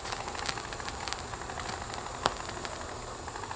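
Steady crackling hiss with scattered small clicks and one sharper click about two seconds in.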